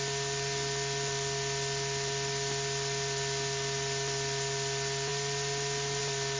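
Steady electrical hum with a faint hiss underneath, unchanging throughout: the background noise of an old film soundtrack with no narration.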